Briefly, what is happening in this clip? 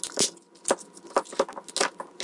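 Hard plastic clicks and taps from a TI-89 Titanium graphing calculator's case being handled and its halves pressed and snapped back together, in quick irregular clusters.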